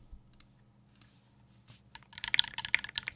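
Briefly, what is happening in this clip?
Typing on a custom 60% mechanical keyboard with lubed Gateron Brown tactile switches, GMK Carbon keycaps and an aluminium plate in a silicone-gasket (burger) mounted Keygem 5 Degree case with EVA foam inside. A few single keypresses.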